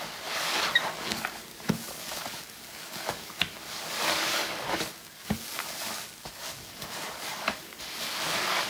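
A wet sponge soaked with floor cleaner being squeezed by hand, squelching and crackling with small pops and clicks. Three long squeezes swell and fade, about four seconds apart.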